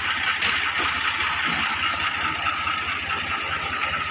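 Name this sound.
tractor engine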